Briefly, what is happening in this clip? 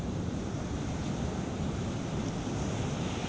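Ocean surf breaking and washing steadily on a beach, loud and continuous, with wind buffeting the microphone.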